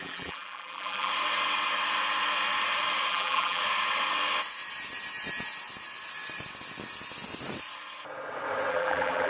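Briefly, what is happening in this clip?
Homemade table saw, its circular blade driven by an old German electric motor, ripping a wooden board.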